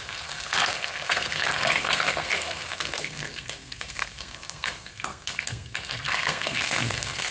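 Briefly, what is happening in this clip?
Small chelwa fish frying in hot refined oil: a steady sizzle with crackles, and the clicks and scrapes of a slotted steel spatula turning and lifting the fish out of a non-stick pan.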